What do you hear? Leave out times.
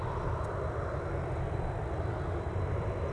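Fokker 100 airliner's jet engines running as it rolls along the runway: a steady rumble with a faint whine.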